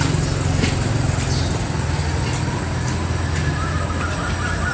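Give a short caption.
Street ambience in a narrow residential alley.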